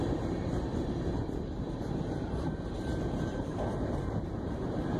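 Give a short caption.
Freight train cars rolling past at close range.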